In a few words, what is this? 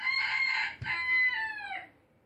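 rooster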